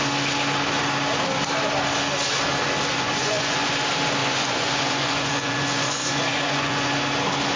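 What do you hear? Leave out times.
Automated polypropylene-coat tube stripping machine running: a steady mechanical hum with a constant low drone, with scattered clicks and clanks from the tooling and tube handling.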